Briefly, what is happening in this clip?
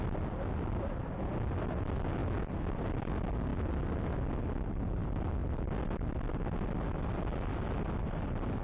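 Wind buffeting the microphone of a camera on a moving bicycle: a loud, steady rushing rumble.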